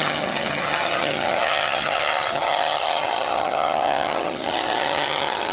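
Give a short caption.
Off-road dirt bike engine revving hard while climbing a steep dirt slope, its pitch rising and falling again and again as the throttle is worked over the bumps.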